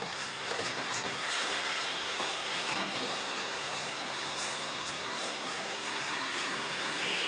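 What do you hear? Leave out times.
Steady roadside traffic noise.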